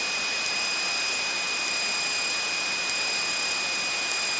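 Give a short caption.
Steady hiss with a constant high-pitched whine on the aircraft's headset intercom audio between radio calls; the engine itself is barely heard through it.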